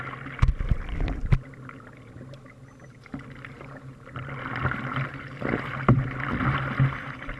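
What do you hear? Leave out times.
Kayak paddle strokes.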